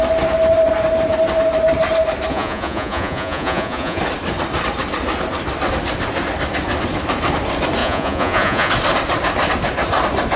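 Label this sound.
steam train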